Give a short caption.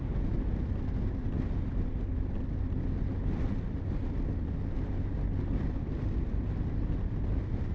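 Honda Crosstourer's V4 engine running steadily at cruising speed, with wind rushing over the microphone.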